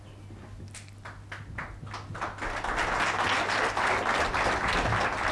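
A few scattered hand claps about half a second in, building into steady audience applause.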